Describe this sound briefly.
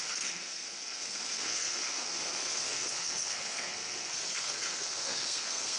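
Automatic carton case-packing machine running.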